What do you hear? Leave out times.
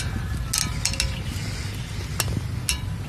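Irregular metallic clicks and clinks of a tool working the brake rotor's T30 Torx retaining screw.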